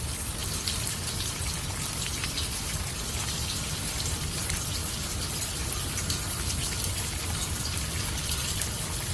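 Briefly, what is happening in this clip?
Rainwater pouring and splashing down through the cups of a copper lotus-cup rain chain, over steady rain with scattered drips.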